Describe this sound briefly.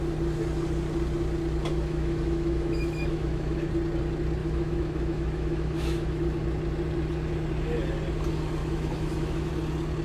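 Canal tour boat's engine running steadily as the boat cruises, a constant low hum and rumble.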